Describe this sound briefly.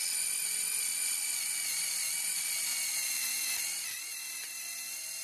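DeWalt DCF887 cordless impact driver spinning a quarter-inch Hercules hex-shank drill bit flat out into 304 stainless steel: a steady high-pitched motor and gear whine with no impacting, because the bit isn't meeting enough resistance to make the tool hammer.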